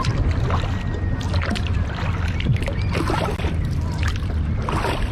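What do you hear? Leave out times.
Kayak being paddled: irregular splashing and dripping of water from the paddle strokes, over a steady low rumble.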